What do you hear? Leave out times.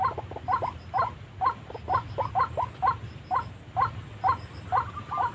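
White-breasted waterhen calling.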